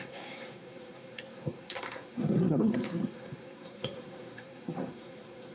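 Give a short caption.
Light clinks and taps at a wooden dining table, as of a glass bottle and small hands against the tabletop.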